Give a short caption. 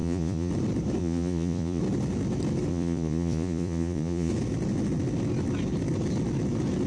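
Steady low rumble of an airliner's cabin in flight: jet engines and rushing airflow heard from inside the cabin during the descent.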